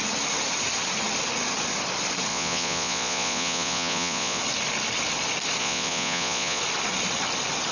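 Chicken curry sizzling and bubbling in its own fat and oil in a pan, a steady hiss with a few faint ticks.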